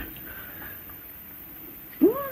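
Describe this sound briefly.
A person's voice making short wordless sounds in a string.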